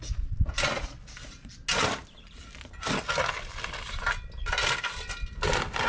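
A metal digging blade on a long wooden handle scraping and chopping into dry, stony soil, about six rough strokes with gravel and stones grating and clinking against the metal.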